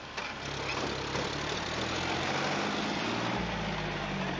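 Two diesel tractor engines, a John Deere 5036 D and a Hindustan HWD50, running hard under load as they pull against each other in a tug of war, the engine note building about a second in. A short high sound sliding down in pitch comes at the very start.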